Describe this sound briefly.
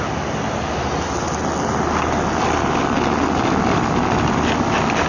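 Radio-controlled model airplane's engine running at low throttle as the plane comes in to land and rolls out.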